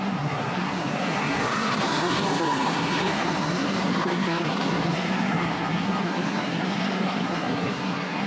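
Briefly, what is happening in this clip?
Motorcade of police cars, SUVs and the presidential limousine driving past at low speed.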